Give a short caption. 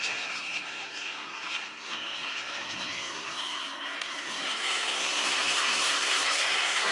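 Radio-controlled model Tornado jet flying past, its engine giving a steady high whine that drifts in pitch.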